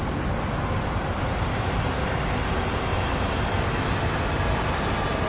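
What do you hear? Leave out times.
Small groundskeeping vehicle's engine running steadily, a low even hum with no change in pace.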